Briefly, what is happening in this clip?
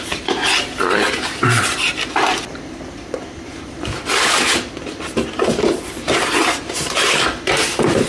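A cardboard box being handled and opened by hand.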